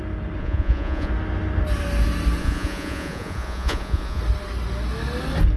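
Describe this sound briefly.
Cummins 6BT 12-valve diesel of a Dresser 515 wheel loader running under throttle while driving, heard from inside the cab with a heavy low rumble.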